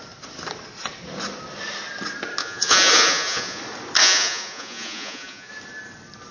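Two sharp bangs about a second and a half apart from a white window or door frame being pushed shut or struck, each ringing out briefly.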